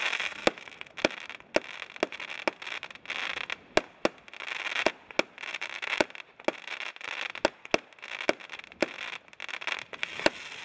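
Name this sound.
fireworks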